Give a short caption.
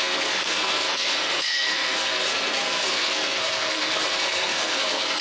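"Krishna" pistachio slicing machine running: a steady motor hum under a dense, even clatter as nuts are cut and the slivers spill onto a stainless steel tray, with a couple of brief clicks.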